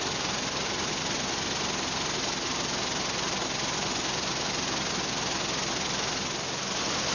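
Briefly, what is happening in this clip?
Vibratory finishing tub running: cone-shaped finishing media churning and hissing under a water spray, over a steady machine hum.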